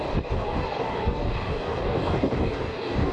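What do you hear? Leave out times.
Passenger train running along the track, heard from an open coach doorway: a steady rumble of wheels on rails.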